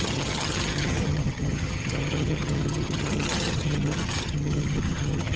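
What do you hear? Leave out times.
Wind buffeting the camera microphone as a mountain bike rolls fast down a dirt trail, with tyre noise and frequent short knocks and rattles from the bike over the rough ground.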